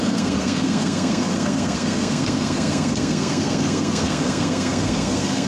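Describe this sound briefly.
Mine shaft cage travelling in the shaft.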